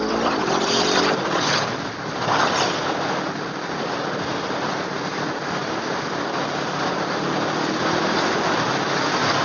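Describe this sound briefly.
Motorcycle engine running under road and wind noise.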